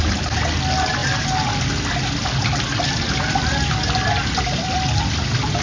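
Water trickling steadily down a stone wall water feature into a pond.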